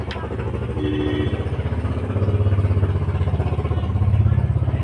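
A small engine running steadily with a fast, even low pulsing, rising and falling a little in loudness. A brief high tone sounds about a second in.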